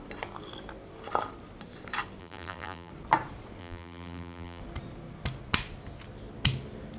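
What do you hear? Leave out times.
Spices being ground by hand on a stone.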